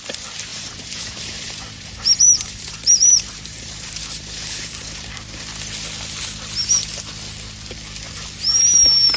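A dog-training whistle blown at a springer spaniel: short high double toots, repeated a few times, then one longer blast about eight and a half seconds in.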